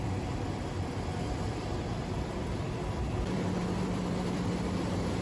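Steady city traffic noise with a constant low rumble; a low steady hum joins about three and a half seconds in, and two short sharp clicks come near the end.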